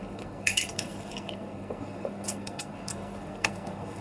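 Light metallic clinks and clicks from a battery charger's aluminium case being taken apart: a cluster of clinks about half a second in, like a small screw dropped into a glass, then a few single ticks as the metal case is handled.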